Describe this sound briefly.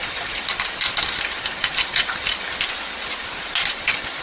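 Screwdriver working the old brake line brackets on a car's inner wing: scattered small metal clicks, taps and scrapes.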